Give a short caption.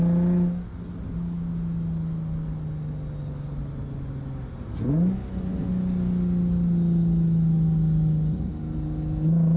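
Nissan 350Z's V6 through a Tomei titanium cat-back exhaust, heard from inside the car with the windows down: it pulls up through the revs in long rising sweeps, drops in pitch at each upshift, and settles into a steady drone while cruising.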